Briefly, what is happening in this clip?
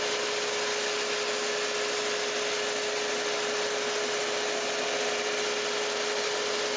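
Belt grinder running steadily, a knife's edge being ground on its slack belt: a constant abrasive hiss over a steady motor hum. The edge is being worked down toward a zero edge until a wire edge (burr) rolls over.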